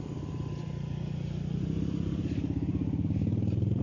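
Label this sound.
motorcycle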